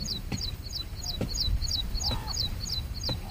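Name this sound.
bird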